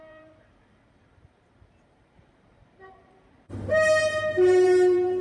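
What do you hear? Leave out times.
Train horn sounding two tones.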